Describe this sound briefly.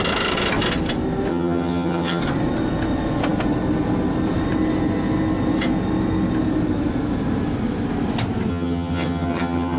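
Fendt 828 Vario tractor pulling a Grimme GL 32B potato planter through the field, its engine a steady drone.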